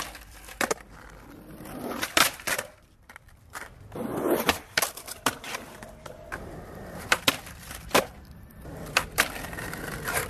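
Skateboard wheels rolling on concrete, broken by many sharp clacks of the board popping and landing.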